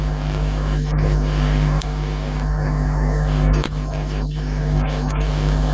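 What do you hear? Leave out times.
Steady electrical mains hum with a stack of buzzing overtones, the sign of electrical interference in the audio chain. It is broken by sharp crackles.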